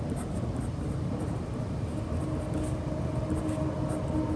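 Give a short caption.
Felt-tip marker pen writing on paper: faint, quick scratching strokes as a word is written out by hand, over a faint steady hum.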